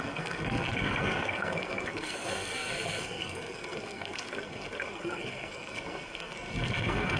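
Underwater scuba sound: two bursts of exhaled regulator bubbles, about half a second in and near the end, over a steady underwater hiss with fine clicking.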